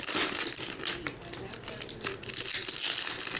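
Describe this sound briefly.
Foil trading card pack wrappers being torn open and crinkled by hand. They come in irregular bursts of ripping and crinkling with short lulls between.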